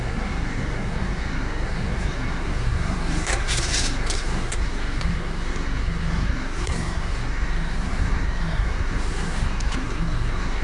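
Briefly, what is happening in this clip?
Steady low rumble of an idling car.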